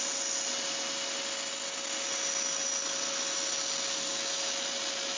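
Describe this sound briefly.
Benchtop bandsaw running and cutting a 1/8-inch plywood gusset: a loud, steady whirr with a constant whine, starting and stopping abruptly.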